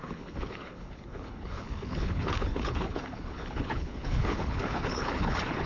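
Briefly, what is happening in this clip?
Mountain bike ridden fast down a rough dirt trail: wind buffets the microphone in a deep rumble, with tyre noise and the bike rattling and knocking over bumps.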